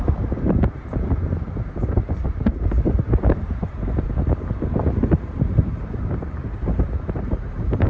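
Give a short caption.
Wind buffeting the microphone: a loud, irregular low rumble that swells and drops in gusts, with crackles. Road traffic noise runs underneath.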